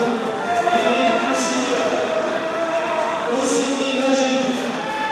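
Several men's voices shouting and calling out, overlapping one another, with no clear words.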